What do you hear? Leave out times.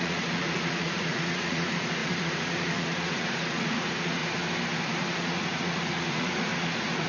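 Steady, unchanging machine hum: a low drone with an even hiss over it.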